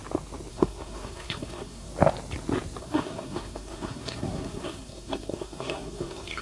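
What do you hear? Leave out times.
Close-up mouth sounds of a person eating instant noodles: chewing and slurping, with many short, irregular clicks and smacks.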